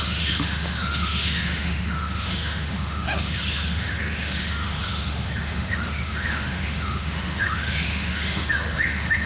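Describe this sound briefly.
Outdoor ambience of birds chirping and calling over a steady low hum.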